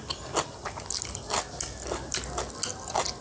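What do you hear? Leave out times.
Close-miked chewing and wet mouth sounds of someone eating rice and chicken curry by hand, with many small sharp clicks.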